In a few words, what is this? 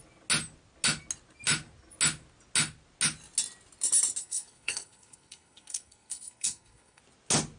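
hammer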